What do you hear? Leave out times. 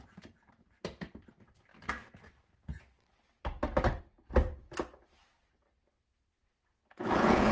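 A few clicks and knocks as the blender jug is fitted and locked onto its base.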